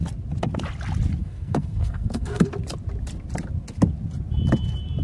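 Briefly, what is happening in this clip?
Water sloshing and splashing in irregular sharp bursts as a wader's hands and legs move through shallow water while he works a bamboo-staked fishing net, over a steady low rumble.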